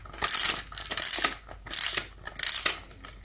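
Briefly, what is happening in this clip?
Clock mainspring being wound with a brass clock key.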